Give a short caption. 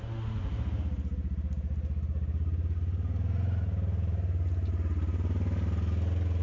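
Side-by-side UTV engines running, a loud steady low drone.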